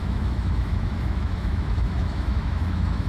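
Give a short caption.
Steady low rumble of outdoor ambient noise with no distinct events: the background noise that is being measured, at about 52 dB, before a stationary exhaust noise test.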